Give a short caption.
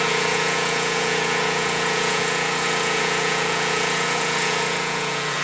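Hydraulic drive head and its power unit running steadily, turning a helical pier down into the ground, with a steady hum.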